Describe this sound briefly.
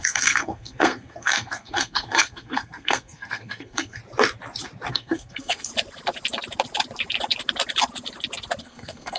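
Close-miked eating.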